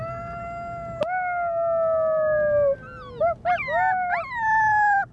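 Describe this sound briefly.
White Siberian husky puppy howling: a string of long, high howls with a few short yelps between them. The last howl slides slowly down in pitch.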